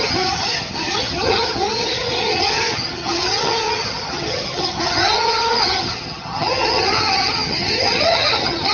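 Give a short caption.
Ported O.S. Speed Spec 2 nitro engine with a tuned pipe in a Mugen MBX7TR truggy, revving up and down again and again with the throttle as it laps.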